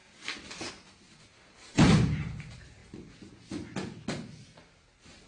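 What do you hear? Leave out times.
A person thrown onto a padded martial-arts mat.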